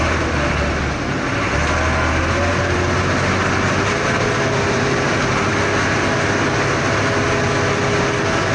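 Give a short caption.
Motor vehicle engine and road noise heard from inside the cab.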